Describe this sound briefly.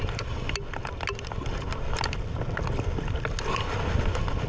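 Water lapping and splashing against a small boat's hull, with irregular sharp splashes over a low, steady rumble of wind on the microphone.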